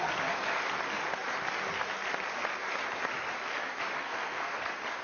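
Studio audience applauding steadily, dying down a little toward the end.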